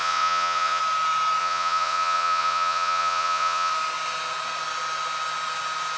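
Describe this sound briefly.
Battery-powered air pump whirring steadily with a constant high whine as it inflates a Wubble Bubble ball.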